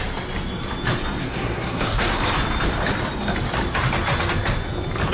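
Electric garage door opener raising a sectional garage door. The motor runs with a faint high whine while the door panels and rollers clatter and click along the tracks.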